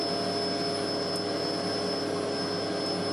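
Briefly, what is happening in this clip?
Vacuum running steadily with a high motor whine as it sucks bees out of a wall cavity.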